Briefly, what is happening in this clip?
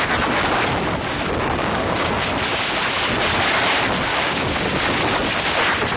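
Storm wind of about 60 miles an hour buffeting a tent, with the tent fabric flapping and wind noise on the microphone.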